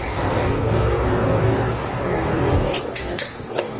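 A steady rushing hum, then from about three seconds in a few sharp clicks and scrapes of a steel ladle against the aluminium pot as stirring of the curry begins.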